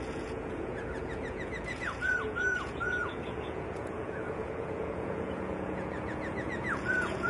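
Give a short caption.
Black-throated laughingthrush singing.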